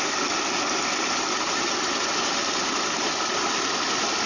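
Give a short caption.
Steady rush of muddy river water pouring through and over a bamboo-slat fence weir.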